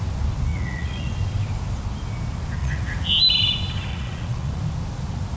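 A wood thrush sings one short phrase about halfway through, the loudest sound, with fainter bird notes before it. A steady low rumble runs underneath.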